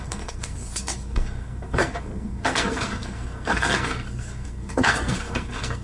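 Trading cards being handled and flicked through: irregular light clicks and short slides of card stock against card stock.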